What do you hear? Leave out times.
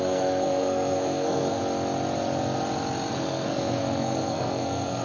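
Air compressor for a paint spray gun running with a steady hum, the spray gun in use on the spoiler.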